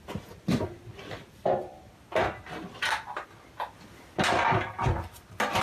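A wooden carving block being set into and clamped in the jaws of a Worx portable workbench: a string of separate knocks and clatters of wood against the bench, the loudest about four seconds in.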